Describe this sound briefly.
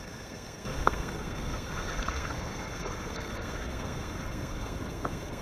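Mountain bike tyres splashing and churning through a shallow running stream, a steady rushing wash of water with bursts of spray.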